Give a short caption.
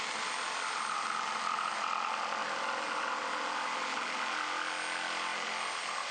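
Corded reciprocating saw cutting through a large PVC pipe: the motor runs steadily at speed with a constant high whine while the blade rasps through the plastic.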